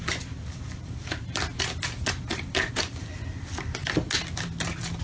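A tarot deck being shuffled by hand: a run of faint, irregular card clicks and snaps.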